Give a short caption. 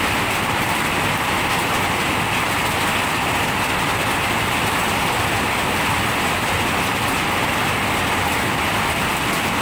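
Steady rain falling, an even hiss that holds at one level without let-up.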